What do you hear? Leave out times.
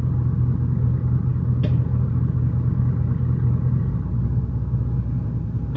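Steady low engine rumble heard from a distance, with three faint clicks scattered through it.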